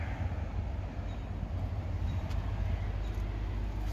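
Power liftgate of a Ford Explorer opening, its motor running steadily, over a constant low outdoor rumble.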